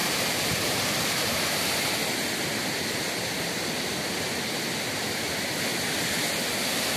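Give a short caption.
Fast white-water rapids of the Parvati River rushing over boulders, a loud, steady noise of water.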